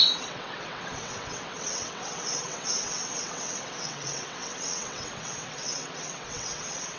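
Chalkboard duster wiping chalk off a blackboard: a faint, even run of quick scrubbing strokes that stops shortly before the end.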